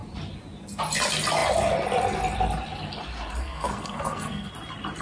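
Water poured from a plastic cup into a glass jar. The faint pour starts about a second in and runs for about four seconds, its pitch rising slowly as the jar fills.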